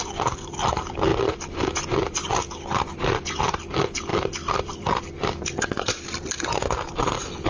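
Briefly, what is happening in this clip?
Thin sheet of clear ice being bitten and crunched in the mouth: a dense, continuous run of sharp cracks and crackles.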